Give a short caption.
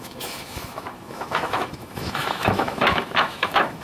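Sheets of paper being handled on a desk: soft rustles and slides, several in a row, as a drawn page is lifted away to leave a blank sheet.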